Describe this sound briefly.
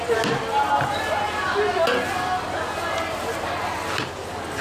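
Long kitchen knife cutting through a peeled watermelon and knocking on the cutting board: about six sharp, short knocks at uneven intervals, over background chatter.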